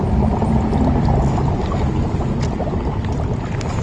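Dry ice bubbling in a plastic tub of water: a steady gurgling with a few faint clicks.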